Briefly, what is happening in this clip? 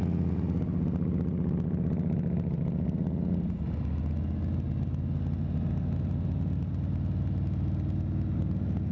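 Harley-Davidson touring motorcycle's V-twin engine under way, heard from the bike itself.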